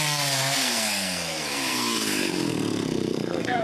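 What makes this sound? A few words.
chainsaw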